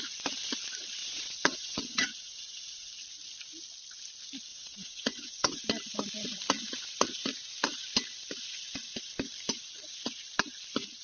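Chopped onions sizzling steadily in hot oil in a kadhai, with a metal ladle clicking and scraping against the pan as they are stirred.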